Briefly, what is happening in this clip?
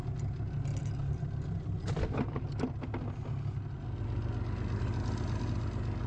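Boat's outboard motor running steadily at trolling speed.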